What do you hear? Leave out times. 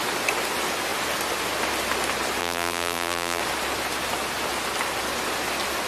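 Steady rain falling, a light drizzle, with a few single drops ticking a little louder now and then.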